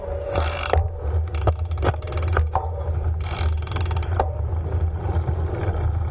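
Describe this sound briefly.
A bicycle is ridden on a road, heard through a handlebar-mounted camera in its housing. There is a constant low rumble of wind and road.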